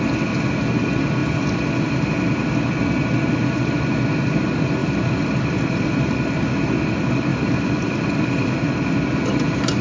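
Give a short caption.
Metal spatula scraping and knocking against a wok while mushrooms, meat and garlic chives are stir-fried, with sharp irregular clicks scattered throughout over a steady background hum.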